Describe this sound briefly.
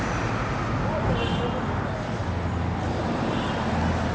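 Roadside street ambience: a steady wash of traffic noise with engine hum from passing vehicles, mixed with indistinct voices of people nearby.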